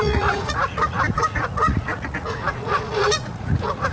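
A flock of mallards quacking: a dense, rapid chatter of short overlapping calls, with a couple of longer, lower calls in among them.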